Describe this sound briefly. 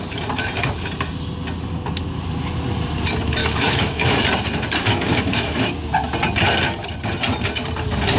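Crawler excavator at work: its diesel engine running steadily, with repeated clanks and rattles as the bucket and steel tracks move earth and stones.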